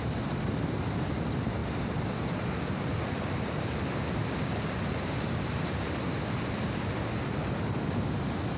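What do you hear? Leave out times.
Niagara Falls roaring: a loud, steady rush of falling water that does not let up, deepest in the low range.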